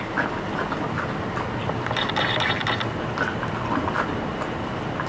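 A Welsh corgi licking and chewing a piece of grilled tofu on a plate: soft scattered smacks and clicks of tongue and teeth, with a quick run of them about two seconds in.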